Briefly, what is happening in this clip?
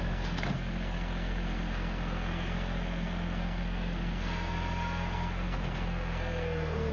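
An engine running at a steady speed.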